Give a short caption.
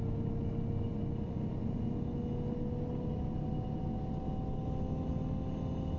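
A 2014 MAN Lion's City CNG city bus running under way, heard on board.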